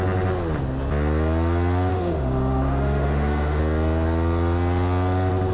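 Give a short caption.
Yamaha R15M single-cylinder engine running through a loud aftermarket exhaust while riding. The revs drop and climb again a few times between stretches of steady running.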